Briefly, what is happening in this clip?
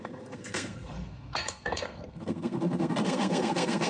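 Japanese hand saw cutting through a 19 mm wooden dowel held in a wooden guide block, in quick back-and-forth strokes.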